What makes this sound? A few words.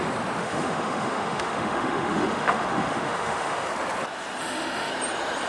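streetcar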